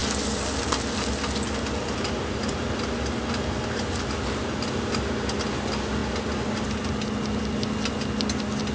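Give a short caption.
Bread slices toasting in butter on a flat-top griddle, sizzling, over a steady low hum, with a few louder stretches of hiss.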